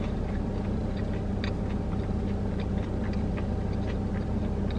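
Steady low hum inside a car cabin, with faint, scattered clicks of someone chewing fried chicken with her mouth closed.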